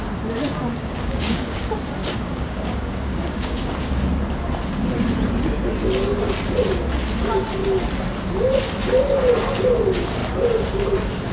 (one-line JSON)
{"title": "Festspielhügel, Bayreuth, Germania - “Hommage a RW and JC in the time of COVID19: soundscape”", "date": "2020-07-20 14:25:00", "description": "“Hommage to RW and JC in the time of COVID19: soundscape”\nOn Saturday, July 25th, the 2020 Bayreuth Festival with the singing masters of Nuremberg was supposed to open.\nBecause of the Corona virus epidemic the festival will not take place.\nOn Monday, July 20 I passed in front of the Festpielhaus in the early afternoon and I made a 4 channel surround recording of 4'33\" of sounds by placing the recorder on the central step of the main entrance door, obviously closed.\nIn non-pandemic conditions, it would still not have been the full fervency of the festival, but certainly, the situation would have been less quiet and, I suppose, you could have heard the sounds of the final days of rehearsal and preparations filtered out of the Festspielhause.\nStart at 2:25 p.m. end at 2:30 p.m. duration of recording 4’33”", "latitude": "49.96", "longitude": "11.58", "altitude": "369", "timezone": "Europe/Berlin"}